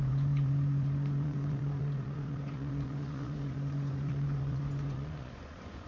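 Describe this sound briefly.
Motorboat engine running at a steady pitch, swelling and easing in loudness.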